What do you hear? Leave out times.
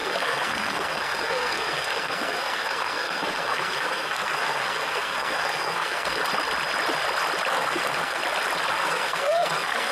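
Shallow rocky stream running over stones, with a thin steady high tone throughout.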